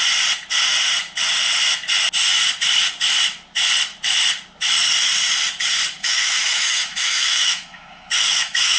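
Compressed-air gravity-feed paint spray gun hissing in a run of short bursts, each under a second, as the trigger is pulled and released between passes. The bursts stop about eight and a half seconds in.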